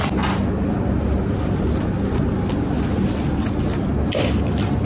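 Soft rustling and patting as hands press crushed butterscotch praline onto the whipped-cream sides of a cake, over a steady low background hum, with one sharper click about four seconds in.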